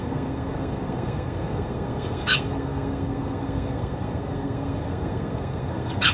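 Two short house sparrow chirps, one a little under two and a half seconds in and one near the end, over a steady low rumble.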